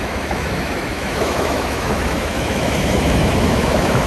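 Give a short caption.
Calm sea surf.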